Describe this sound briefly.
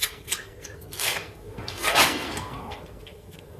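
Scattered clicks, knocks and scrapes of sheet-metal parts on an air-cooled VW Beetle engine as they are handled and fitted.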